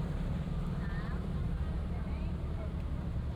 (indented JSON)
{
  "title": "Datong St., Shalu Dist., Taichung City - A variety of vendors",
  "date": "2017-01-19 10:12:00",
  "description": "Traditional markets, Very noisy market, Street vendors selling voice, A lot of motorcycle sounds",
  "latitude": "24.24",
  "longitude": "120.56",
  "altitude": "16",
  "timezone": "GMT+1"
}